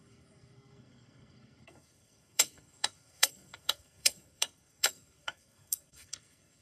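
A steel tool clicking and tapping against the rusty parts inside a Mitsubishi sewing machine head: about ten sharp metallic taps over four seconds, starting nearly two and a half seconds in.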